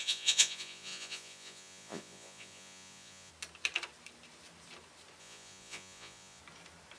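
Light, irregular clicks and taps of the plastic top cover of a FlexyStruder 3D-printer tool head being seated, then screwed down with an Allen key.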